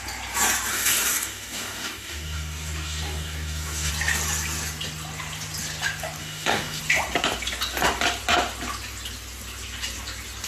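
Aquarium water running and dripping over a steady low hum of equipment; the hum gets louder about two seconds in and eases off again a few seconds later. A quick run of sharp clicks about six and a half to eight and a half seconds in is the loudest sound.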